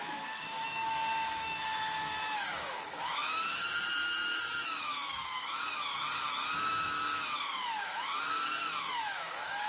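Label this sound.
power tool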